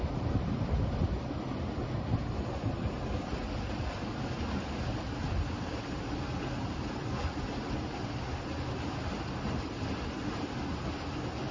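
Stream water rushing steadily over rock and pouring through a narrow man-made channel: a dense, even, industrial-sounding rush.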